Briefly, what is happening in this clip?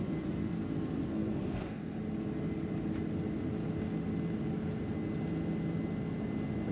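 Boeing 767-300ER's twin turbofan engines at takeoff thrust, heard from inside the cabin through the takeoff roll, liftoff and climb-out.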